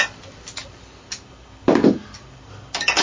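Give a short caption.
Metal hand tools clicking and clinking irregularly as a spark plug socket and wrench are worked on a lawnmower engine's spark plug.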